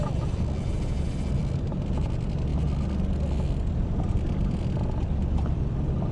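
A fishing boat's outboard motor running steadily at trolling speed, a low even hum.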